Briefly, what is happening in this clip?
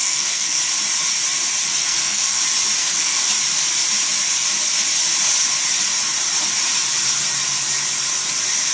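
Vertical band saw mill running and ripping a timber plank lengthwise, a steady high hiss of the blade cutting through the wood.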